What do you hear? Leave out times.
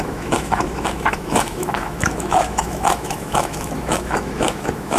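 Close-miked chewing of pan-fried Spam with rice and stir-fried kimchi.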